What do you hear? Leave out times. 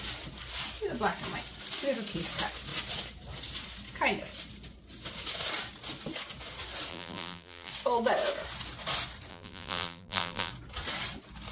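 Tissue paper crinkling and rustling in many short crackles as it is folded by hand around an item, with a few brief wordless vocal sounds.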